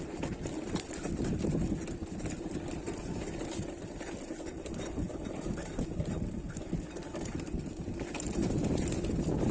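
Mountain bike rolling down a rough dirt trail: a continuous rumbling rattle of tyres and bike over bumpy ground, growing louder about one and a half seconds in and again in the last few seconds.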